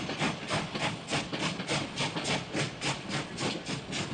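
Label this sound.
steam locomotive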